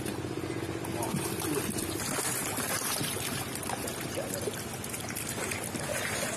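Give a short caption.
Indistinct voices of people working, over water splashing and trickling in a shallow pond.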